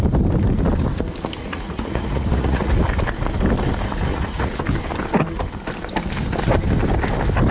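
Wind rushing over the microphone as a mountain bike rolls fast down a dirt trail, with its tyres running over the ground and frequent small knocks and rattles from the bike over bumps.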